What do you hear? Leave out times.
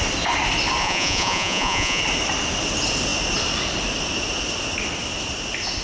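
Forest ambience of insects and birds.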